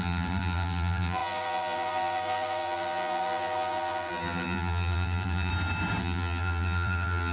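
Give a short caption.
Diesel freight locomotives approaching with a steady low engine drone.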